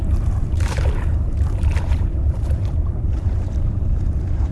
Normandie, France - Enormous boat
An enormous gas supertanker is passing by on the Seine river, going to Rouen. It makes big waves with the boat track.